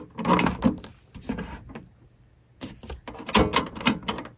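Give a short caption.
Aiwa AD-WX333 dual cassette deck being handled: plastic clacks and rattles of the cassette doors, cassettes going in and out, and transport keys clicking.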